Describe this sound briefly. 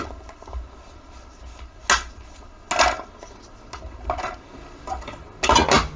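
Scattered clicks, knocks and scrapes of a jar of dark violet paint being handled on a worktable: opened, paint taken out onto a palette, and set down, with quiet gaps between the knocks.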